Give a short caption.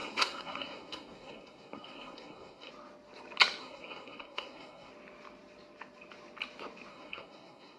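A person chewing and biting fish adobo eaten by hand.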